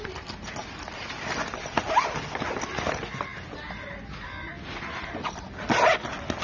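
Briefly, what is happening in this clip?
A nylon laptop bag being handled against a cardboard box, making fabric rustling with light scrapes and taps.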